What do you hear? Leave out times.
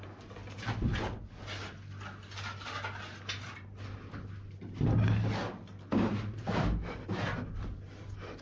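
Irregular scraping, rubbing and knocking of a trowel and bucket as wet cement plaster mix is scooped and tipped out onto a wooden board, with footsteps on a gritty floor.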